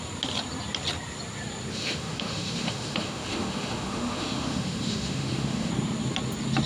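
Outdoor background ambience: a handful of sharp, short clicks or chirps scattered over a steady hiss, with a low hum growing louder in the second half.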